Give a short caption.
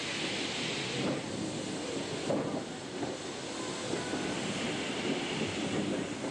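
Small industrial tank steam locomotive hissing steam as it moves off slowly over pointwork.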